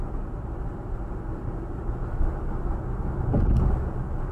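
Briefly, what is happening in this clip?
Steady low rumble of road and engine noise heard from inside a moving car's cabin.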